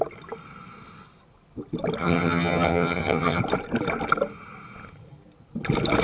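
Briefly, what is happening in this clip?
A scuba diver breathes through a regulator underwater. There are about seven slow, deep breaths, each a long rush of bubbles with short quieter gaps between them. The diver is using these breaths to control buoyancy, rising and sinking over the reef.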